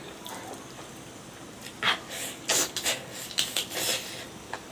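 Close-up eating sounds: a quick run of short wet smacks and chews, starting about two seconds in, as a piece of braised pork trotter skin and meat is eaten by hand.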